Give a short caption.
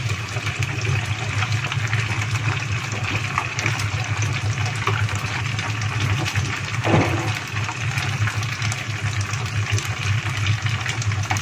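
Egg-coated tofu sempol on wooden skewers deep-frying in a small pot of hot oil.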